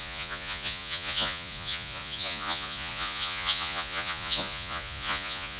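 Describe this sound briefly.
Eggplant slices frying in hot oil in a nonstick pan: a steady sizzle with many small crackles and pops, while metal tongs turn the pieces.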